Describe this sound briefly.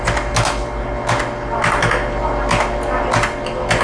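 Typing on a computer keyboard.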